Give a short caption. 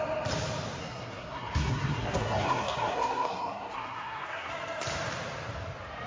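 Volleyball rally in a large gym: the ball is struck again and again in sharp smacks from passes, sets and hits, while players' shouted calls ring out throughout.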